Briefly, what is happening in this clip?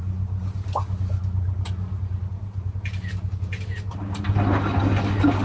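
Zanussi EW800 front-loading washing machine in its wash phase: the drum tumbles a load of darks in sudsy water, with a steady motor hum, sloshing and soft clunks of the laundry.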